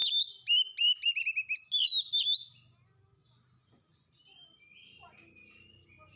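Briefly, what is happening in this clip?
Oriental magpie-robin singing.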